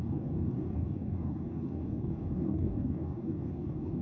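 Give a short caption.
Steady low rumble inside a jet airliner's cabin in flight: engine and airflow noise heard at a window seat, holding the same level throughout.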